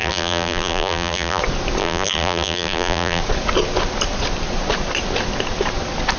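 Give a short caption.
Close-miked eating of spicy boneless chicken feet and bean sprouts: wet, sticky chewing with many small crunches and mouth clicks.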